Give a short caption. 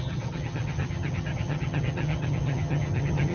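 Dog panting quickly and evenly, open-mouthed with tongue out.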